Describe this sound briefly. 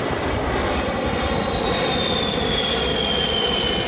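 Boeing B-52 bomber's eight jet engines as it flies past: a broad rumble with a high whine that falls steadily in pitch as the aircraft goes by.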